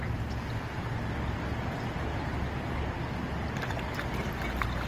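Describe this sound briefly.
Steady water wash with a low wind rumble, scattered with light drips and small splashes from a mallard drake and a white domestic duck upending to feed.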